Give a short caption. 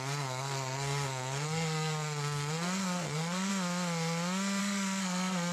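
Portable sawmill's small engine running hard as it saws wood, its pitch wavering up and down under the load and dipping sharply a few times.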